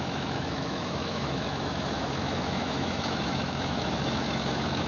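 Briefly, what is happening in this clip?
Swaraj 963 FE tractor-mounted combine harvester working in the crop: a steady engine drone mixed with the running of the harvester's belts, pulleys and cutting gear.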